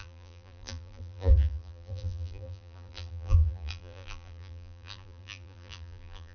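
A man biting into and chewing a cheesy pizza slice close to the microphone: many short wet mouth clicks. Two louder dull low thumps come about one and a half and three and a half seconds in.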